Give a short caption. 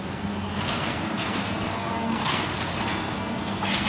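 Factory-floor noise in a rebar mesh production shop: a steady machine hum.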